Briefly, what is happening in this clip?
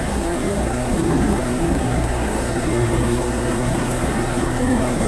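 Quad bike engine running steadily under way, heard from the rider's position.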